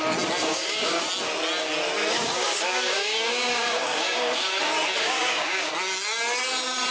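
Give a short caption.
Several small two-stroke petrol engines of 1/5-scale RC off-road race trucks running at once, their pitch rising and falling over and over as they accelerate and back off around the track.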